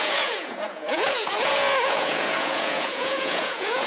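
Formula 1 car engine revving hard, its pitch rising and falling sharply several times, with a short dip about a second in and another near the end. The car is spinning its rear tyres in a smoky burnout.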